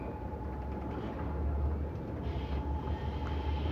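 Passenger train coaches rolling slowly out of a station, heard from an open coach door: a steady low rumble of wheels on track with a thin steady whine above it. The rumble grows a little louder about one and a half seconds in as the train pulls away.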